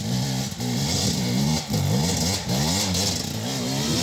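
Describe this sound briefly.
Enduro dirt bike engine revving hard in repeated bursts, each rev rising and falling, as the bike is worked up a steep, loose slope.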